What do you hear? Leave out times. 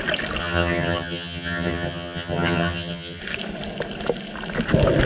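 Underwater sound around swimming spinner dolphins: rushing water and bubbles, with many short sharp clicks of dolphin sonar.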